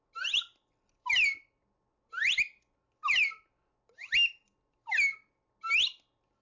Sound effects > Objects / House appliances
TOONWhis-Blue Snowball Microphone, CU Slide, Spedup Nicholas Judy TDC
Spedup slide whistles.